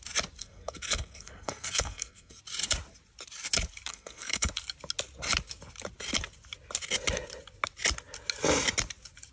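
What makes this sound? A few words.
knife carving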